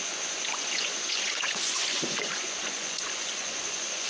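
Light splashing and dripping of water at the side of a kayak while a small bluegill is brought in on a fly rod, with scattered soft splashes and ticks in the middle couple of seconds.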